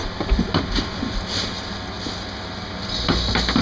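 A few light clicks, then about three seconds in a refrigerator's hermetic compressor starts with a low hum. It is running as it should now that its rotted electrical connector has been replaced.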